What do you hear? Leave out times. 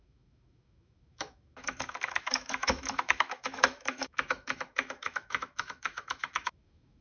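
Rapid typing on a KnewKey typewriter-style mechanical keyboard with round keycaps.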